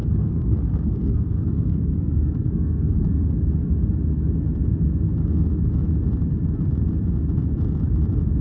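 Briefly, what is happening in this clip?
Boeing 737-500 in its climb after takeoff, heard inside the cabin over the wing: a deep, steady rumble of its CFM56-3 jet engines and the air rushing past the fuselage.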